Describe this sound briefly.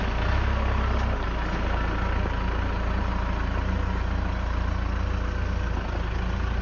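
Telehandler engine running steadily close by as the machine carries a block of steel on its forks and sets it on a trailer.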